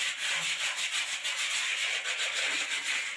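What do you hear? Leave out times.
A hand tool rubbed quickly back and forth against a plastered ceiling, scraping or sanding down the surface.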